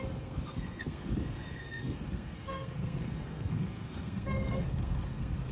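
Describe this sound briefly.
Horn of an approaching QSY diesel-electric locomotive sounding a series of short toots.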